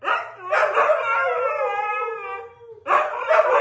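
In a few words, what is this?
dog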